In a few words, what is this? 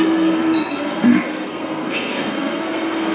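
animal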